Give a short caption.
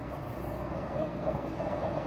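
Rebuilt Merchant Navy class steam locomotive 35018 'British India Line' and its maroon coaches running through a station at speed.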